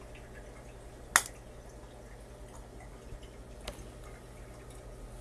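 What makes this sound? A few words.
mantis shrimp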